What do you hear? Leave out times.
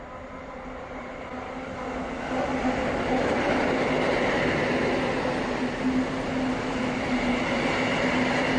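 Electric-hauled freight train of hopper wagons passing on main-line track.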